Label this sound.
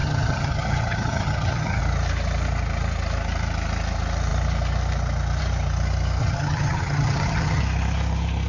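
tractor engine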